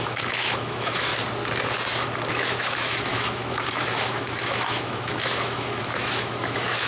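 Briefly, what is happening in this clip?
Hands mixing soaked coconut coir and shredded paper in a plastic tub into worm bedding: a continuous run of irregular crinkling and rustling.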